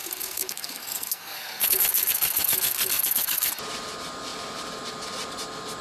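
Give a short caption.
Aerosol can spraying alcohol cleaner onto an amplifier's circuit boards to rinse off foam cleaner, in long hissing bursts.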